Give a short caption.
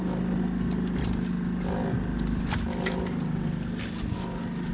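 Small boat's engine running steadily at low speed, with scattered light knocks.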